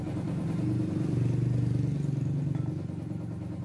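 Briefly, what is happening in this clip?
A motorcycle engine running at idle and revved up briefly a few times, with a few light clicks over it.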